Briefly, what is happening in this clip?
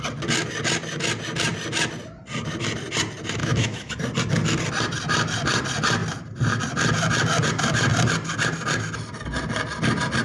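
Jeweler's saw blade cutting through thin engraved metal sheet in quick, even back-and-forth strokes, clearing out the background of a pierced design.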